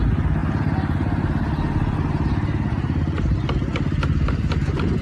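A car's engine running low as it pulls up and stops, with a quick run of sharp, evenly spaced clicks starting about halfway through.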